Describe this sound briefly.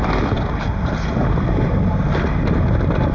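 Wind buffeting the microphone over a steady low rumble outdoors, with scattered knocks and scuffs of sneakers being handled and set down on wet paving stones.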